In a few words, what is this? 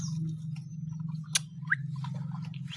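dog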